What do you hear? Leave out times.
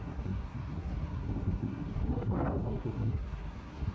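Fire engine's diesel engine running with a steady low rumble.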